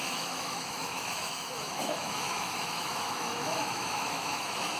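Steady hiss of car tyres passing on a rain-soaked road, with vehicle engines underneath.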